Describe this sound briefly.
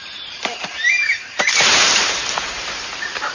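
Forest ambience: a bird calls the same short, chirpy phrase several times, with a few sharp snaps.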